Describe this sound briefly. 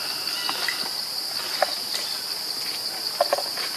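Steady high insect chorus, a continuous buzz. Over it come scattered short clicks and rustles.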